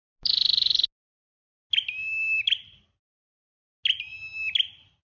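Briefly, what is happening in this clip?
Ashy tailorbird (Orthotomus ruficeps) calling.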